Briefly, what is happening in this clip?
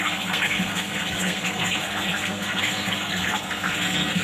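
Hair being combed and handled: soft, irregular rustling and scratching of a comb and fingers through a child's long hair as it is gathered into a ponytail, over a faint steady hum.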